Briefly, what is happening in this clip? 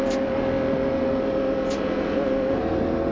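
Ducati 848's V-twin engine running at a steady cruising speed, heard from the rider's seat, holding an even note.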